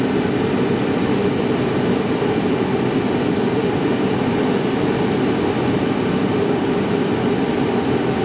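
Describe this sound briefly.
Textile mill machinery running with a loud, steady, even drone and no breaks, as yarn winds from the bobbins.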